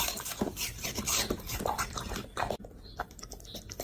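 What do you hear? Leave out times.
A dog chewing and crunching roasted poultry with bone.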